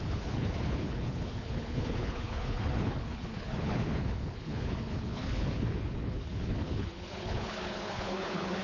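Quadcopter drone's propellers and motors running in flight, heard from a camera slung just beneath it, with wind buffeting the microphone. The steady rotor hum comes through more clearly about seven seconds in.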